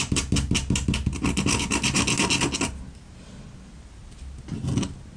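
Dip pen nib scratching across drawing paper in a rapid run of short ink strokes. The scratching stops about two and a half seconds in.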